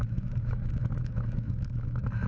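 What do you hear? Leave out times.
Mountain bike ridden fast over a rough forest trail: a steady low rumble of wind and tyres with constant small rattles and clatter from the bike.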